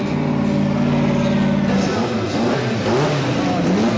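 Bentley Continental GT3 race car's engine running at a steady pitch, then revved up and down repeatedly over the last two seconds.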